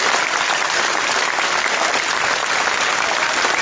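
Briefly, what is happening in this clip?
Large audience applauding steadily as a speaker takes the podium.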